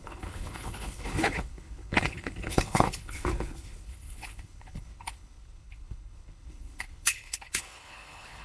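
Crackling and clicking as hands handle wire and a wire stripper, then a few sharp clicks from a small butane torch's push-button igniter about six and a half seconds in, followed by the soft hiss of its flame starting near the end.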